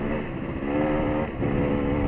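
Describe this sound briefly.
Dirt bike engine on a trail ride.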